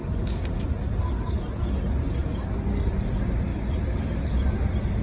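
Outdoor street ambience: a steady low rumble with faint bird chirps now and then.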